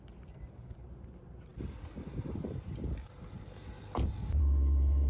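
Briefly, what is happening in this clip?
Footsteps on pavement.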